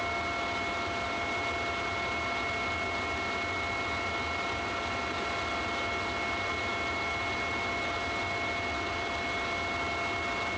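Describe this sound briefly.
Helicopter in steady flight, heard from inside the cabin: a constant loud drone of engine and rotor, with a steady whine at several pitches on top that does not change.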